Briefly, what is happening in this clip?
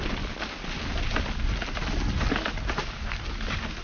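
Hardtail mountain bike rolling fast over a rough gravel and sand trail: tyres crunching and the bike rattling continuously.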